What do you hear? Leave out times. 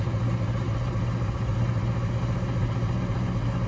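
Buick Regal's V6 engine idling steadily.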